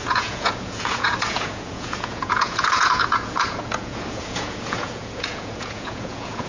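Scattered light clicks and taps, with a short flurry of them about two and a half seconds in.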